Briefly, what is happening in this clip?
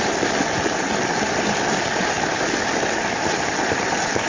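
Studio audience applauding with laughter, a steady dense clapping that holds at one level throughout.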